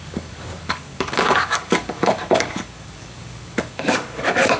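Cardboard insert tray of an iPad box being handled, with dry scraping and rustling as the USB cable and power adapter are taken out of their recesses. There is a cluster of short scrapes from about a second in, then a few more near the end.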